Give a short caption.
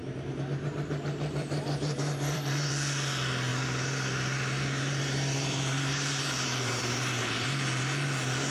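International Harvester pulling tractor's diesel engine under hard throttle.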